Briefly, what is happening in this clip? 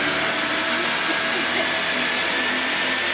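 Upright vacuum cleaner running steadily on carpet: an even motor rush with a thin high whine.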